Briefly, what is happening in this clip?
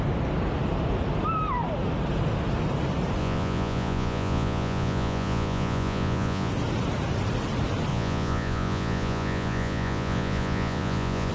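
Waterfall pouring down a rocky gorge: a steady, unbroken rush of falling water.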